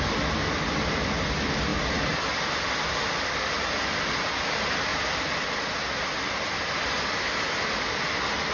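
Loud, steady rushing roar inside an Airbus A321's cabin in flight: airflow and engine noise, with air rushing past a hole an explosion blew in the fuselage.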